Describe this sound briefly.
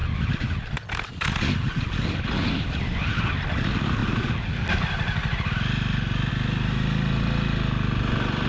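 Motorcycle engine running and road noise as the bike is ridden along a road.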